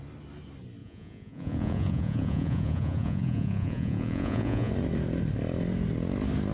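Motorcycle engine on an off-road track, a low quiet hum at first, then suddenly loud about one and a half seconds in and revving up and down with the throttle.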